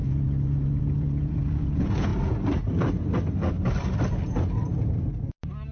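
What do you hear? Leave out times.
Car cabin filled with a loud, heavy low drone and shaking from the car vibrating hard as it drives, which the on-screen caption puts down to a wheel coming off.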